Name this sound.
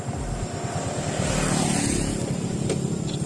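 engine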